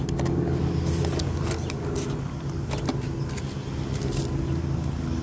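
An engine running at a steady idle, with scattered light clicks and rattles over it.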